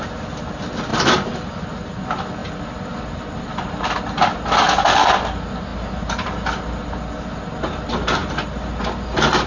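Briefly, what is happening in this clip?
Scrap computer motherboards being packed by hand into a woven plastic sack.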